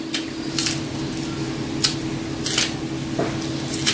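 Green banana skin being peeled off by hand in strips: a series of short, sharp snaps and tearing sounds at irregular intervals. A steady low hum runs underneath.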